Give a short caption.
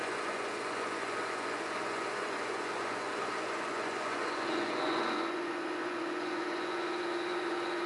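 Milling machine cutting metal with an end mill.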